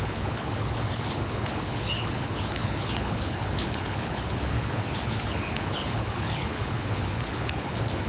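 Scattered raindrops landing on nearby surfaces as sparse, irregular light ticks over a steady low hum.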